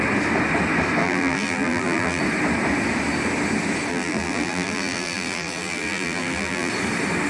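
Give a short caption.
Coal train's hopper wagons rolling past: a steady rumble and rattle of wagon wheels on the rails, with a few faint clicks as wheels pass over rail joints.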